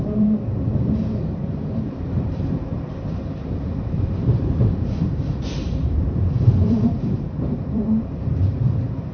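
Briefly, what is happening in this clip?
Croydon Tramlink tram running along the track, heard from inside the carriage.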